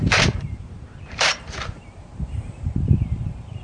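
Short handling noises from an air rifle being readied between shots: three brief scraping clacks, the loudest about a third of a second in and two close together about one and a half seconds in, with soft low bumps after.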